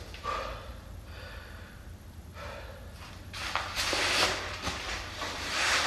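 A man breathing hard in a series of heavy gasps and exhales, winded from heavy sandbag lifts; the loudest breaths come about three and a half and five and a half seconds in.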